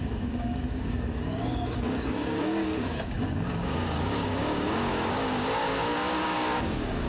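Dirt-track race car engine heard from inside the car, its revs rising and falling again and again as the car works around the oval.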